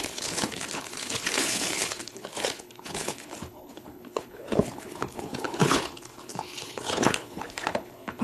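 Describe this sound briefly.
Plastic shrink-wrap crinkling and tearing as a sealed trading-card hobby box is unwrapped and opened by hand, in irregular bursts of rustling.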